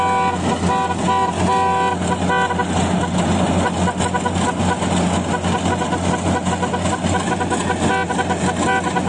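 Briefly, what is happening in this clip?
Kubota rice combine harvester running steadily as it harvests, its engine making a constant low hum.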